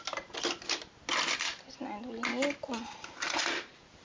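Metal latch needles of a hand-operated knitting machine and a steel needle-pusher ruler clicking and clattering as needles are pushed back out of work. Quick clicks, with two longer rattling clatters, one near the middle and one near the end.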